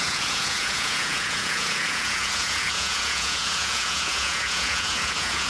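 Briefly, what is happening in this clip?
A racing kart engine running under load, its note rising and falling with the throttle, under a steady loud rush of wind noise on the helmet-mounted microphone.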